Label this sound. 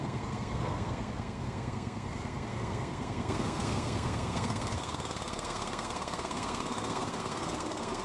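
go-kart engine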